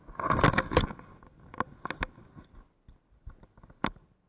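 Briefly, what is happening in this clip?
Close handling noise from the angler's clothing and fishing gear rubbing and knocking against a body-worn camera.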